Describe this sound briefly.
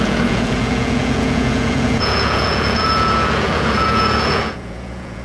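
Diesel engine of a mobile shop crane running steadily under load.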